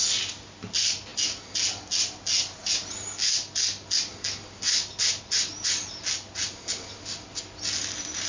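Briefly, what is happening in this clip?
Double-edge safety razor (Alpha Shaving Works Outlaw Evolution, stainless steel) scraping through lathered stubble on the jaw and neck.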